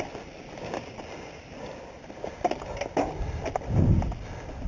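Mountain bike rolling over a rough dirt trail, its frame and parts rattling in scattered clicks and knocks, the sharpest about three seconds in, with a brief low rumble just after.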